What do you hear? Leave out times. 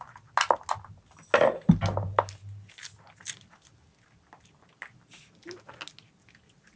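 A calico cat eating from a bowl, crunching its food with irregular crisp chewing clicks.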